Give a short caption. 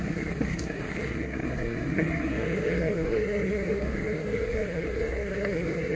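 An engine running steadily at a fire scene, a constant drone with a held whine over it, with a few faint knocks.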